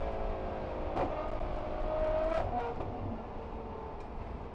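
Ferrari F12 berlinetta's V12 with a Kline Innovation exhaust, heard from inside the cabin, pulling in second gear with its note climbing. About two and a half seconds in there is a sharp crack as it shifts up to third, and the engine then runs on quieter.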